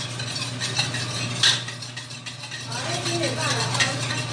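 A utensil stirring and clinking in a stainless steel bowl: a quick run of small metal clicks, then one louder clink past the middle, over a steady low hum.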